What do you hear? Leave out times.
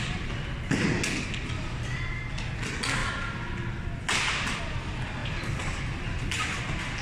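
Badminton rackets striking a shuttlecock during a doubles rally.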